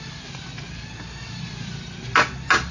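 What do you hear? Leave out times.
Sharp blows of a hand tool striking wood.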